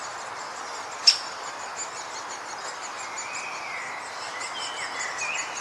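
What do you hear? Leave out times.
Birds chirping and a high, fast, buzzy trill over a steady hiss.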